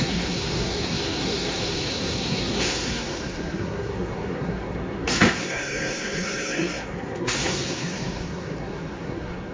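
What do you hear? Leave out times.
M7 railcar restroom toilet finishing a flush.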